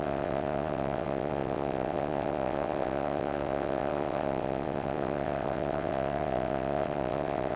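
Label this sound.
airboat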